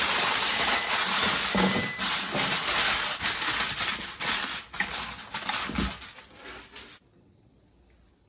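Aluminium foil crinkling and crackling as it is pressed down and crimped around the edges of a baking dish, stopping about six and a half seconds in.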